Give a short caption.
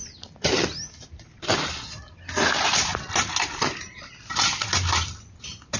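A hoe chopping and scraping into sandy soil in quick, repeated strikes to open planting holes, alongside a hand-held jab planter being pushed into the ground to sow the seed. The strikes come in short clusters.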